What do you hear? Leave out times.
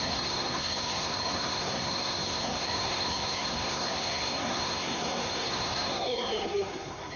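Electric balloon pump switched on, running steadily with a high whine and a rush of air as it inflates a clear latex balloon through its hose.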